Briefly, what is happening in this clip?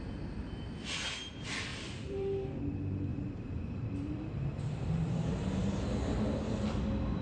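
New Flyer XT60 articulated electric trolleybus pulling away from a stop.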